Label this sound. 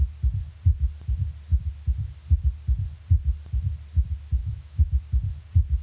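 heartbeat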